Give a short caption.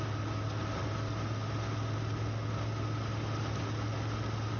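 Car engine and tyre noise heard inside the cabin while cruising on a wet road.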